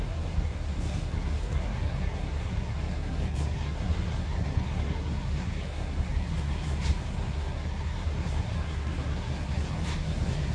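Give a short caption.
Scania R tractor unit's diesel engine idling steadily.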